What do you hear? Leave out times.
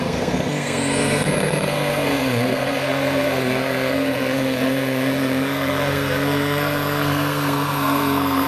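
Turbocharged diesel semi-truck engine at full throttle pulling the sled.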